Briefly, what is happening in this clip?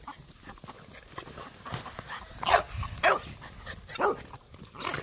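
American Bully puppies barking and yipping while play-fighting.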